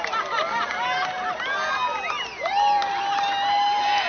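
Crowd cheering, whooping and shouting, many voices overlapping, with one long held call near the end.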